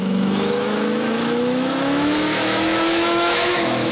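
Twin-turbo C8 Corvette's V8 revving up on a chassis dyno: it comes in suddenly and its pitch climbs steadily for about three and a half seconds, then dips near the end.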